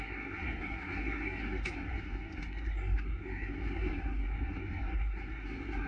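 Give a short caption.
Renault Twingo R1 rally car's engine heard from inside the cabin, revving up through the gears at full stage pace, its pitch repeatedly climbing and dropping back at each shift. Steady tyre and road noise, with frequent sharp knocks and rattles from the car.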